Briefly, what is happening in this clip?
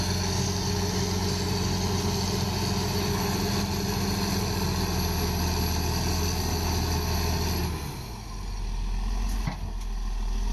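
Crawler bulldozer's diesel engine running hard under load.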